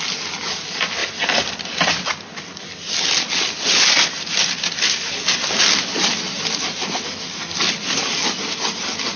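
A large sheet of paper crinkling and rustling as hands press and rub it against a tree trunk, in irregular bursts, the loudest a little past three and a half seconds in.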